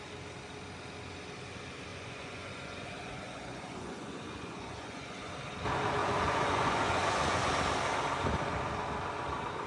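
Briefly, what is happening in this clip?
John Deere 8RX 410 tractor's diesel engine running steadily at idle.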